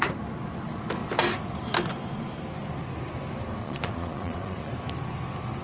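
Steady whoosh of the heat pump's indoor blower moving air through the ductwork, with a few sharp clicks and taps from handling the sheet-metal equipment; the loudest tap comes about one and a half seconds in.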